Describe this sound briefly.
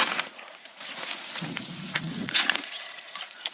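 Crunching and crackling of snow and slush on lake ice underfoot and around an ice-fishing hole, with several sharp cracks and clicks of ice.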